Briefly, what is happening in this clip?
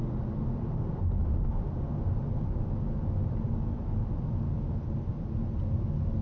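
Mercedes-Benz W212 E-Class driving, heard from inside the cabin: a steady road and tyre rumble with a low engine drone.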